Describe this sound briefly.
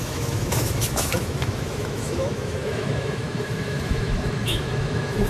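Street traffic ambience.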